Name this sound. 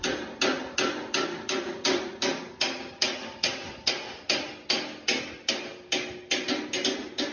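hammer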